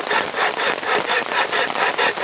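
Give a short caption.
Handsaw cutting through a forearm-thick piece of very hard, wet wood that has seasoned in its bark.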